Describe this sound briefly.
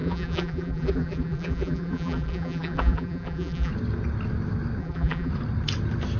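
A person chewing breaded pork loin cutlet and curry rice.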